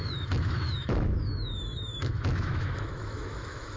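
Anti-aircraft gun firing: about five heavy shots in quick succession over a continuous deep rumble. Several shots are followed by a short falling whistle.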